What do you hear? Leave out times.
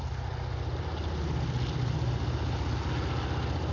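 TasRail diesel locomotives, 2054 leading, hauling a log train under power, their engines' low drone growing steadily louder as the train approaches.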